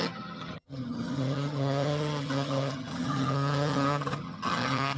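The engine of a 1000 cc class tubular off-road buggy revving hard as it is driven over a dirt track, its pitch rising and falling several times as the throttle goes on and off. The sound breaks off for an instant about a second in.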